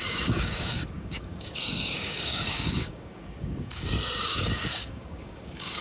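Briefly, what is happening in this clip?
Small 8-inch hand rake scraping leaves and muck out of a clogged storm drain.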